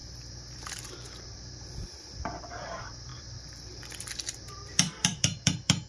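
A perforated steel skimmer moving through a pot of parboiling biryani rice, then rapping sharply against the steel pot about seven times in quick succession, roughly five a second, about four and a half seconds in. A steady hiss runs underneath.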